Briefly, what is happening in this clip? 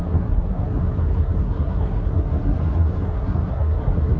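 Steady low rumble of road and engine noise inside a moving car's cabin, even throughout with no changes in pace.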